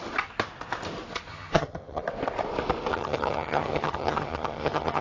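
Skateboard wheels rolling on a concrete sidewalk, a rough rolling noise full of rapid small clicks, with one sharp clack just under two seconds in.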